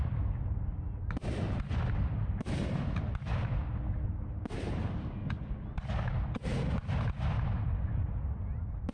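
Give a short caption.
Aerial fireworks shells bursting in quick succession at a professional display: sharp reports one after another, with a continuous low rumble of echoes between them.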